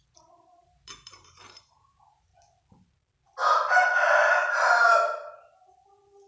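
A rooster crowing once, a loud call of about two seconds starting about three and a half seconds in. Before it, a few faint clinks of a glass on a saucer.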